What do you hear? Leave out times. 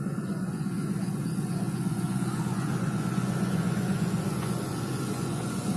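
Steady low drone of the KM Lawit passenger ship's engines, heard from the open deck, with an even hiss above it.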